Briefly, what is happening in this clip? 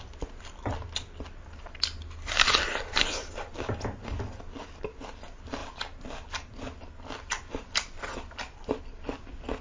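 A person chewing and biting food with wet mouth clicks and crunches, over and over.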